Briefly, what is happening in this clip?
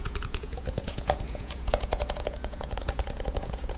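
Fingertips tapping and clicking on a small round container held close to the microphone.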